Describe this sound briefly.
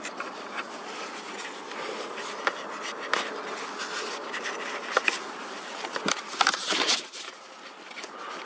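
Camera handling noise.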